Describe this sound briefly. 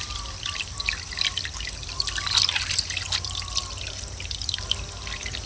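Thin stream of water from a garden hose pouring into a bowl, with irregular splashing and sloshing as hands rub and rinse raw chicken hearts in the water.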